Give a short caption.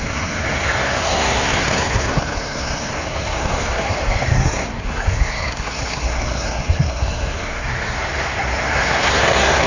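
Subotech RC car's electric motor and gears whining, the pitch rising and falling as the throttle is worked.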